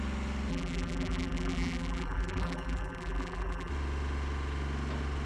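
Mahindra JIVO 365 compact diesel tractor engine running steadily under heavy load, straining against a chained truck in a tug-of-war; its note shifts slightly a little over one and a half seconds in.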